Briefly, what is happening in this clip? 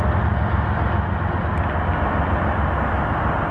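Canadian Pacific freight diesel locomotives running slowly past, a steady deep engine drone.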